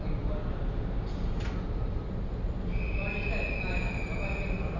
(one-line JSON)
{"title": "桃園火車站, Taiwan - At the station platform", "date": "2017-09-26 12:16:00", "description": "At the station platform, Bird call, Station information broadcast, The train arrived at the stop, Binaural recordings, Sony PCM D100+ Soundman OKM II", "latitude": "24.99", "longitude": "121.31", "altitude": "100", "timezone": "Asia/Taipei"}